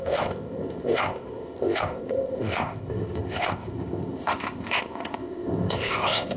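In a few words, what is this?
knife chopping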